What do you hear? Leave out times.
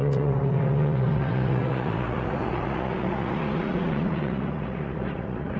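Single-engine light aircraft's propeller engine droning overhead, its pitch sliding slowly down and the sound fading as the plane draws away.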